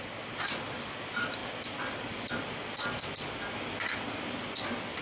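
Parts of a Honda CB150R starter motor being taken apart by hand, the small metal pieces clicking and tapping against each other: about ten sharp, irregular clicks.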